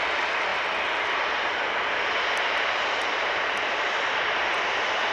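Mitsubishi F-2 fighter's single General Electric F110 turbofan at takeoff power as the jet lifts off and climbs away: a loud, steady jet roar.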